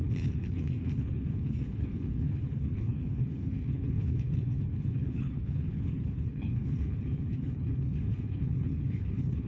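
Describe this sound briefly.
Steady low drone inside the passenger cabin of an ATR 72-600 turboprop airliner in flight: the sound of its two turboprop engines and the airflow over the fuselage.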